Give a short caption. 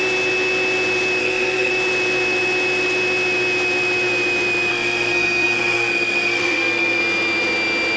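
RC model airplane's motor and propeller heard from the camera on the airframe, running steadily in cruise with a high whine over the drone.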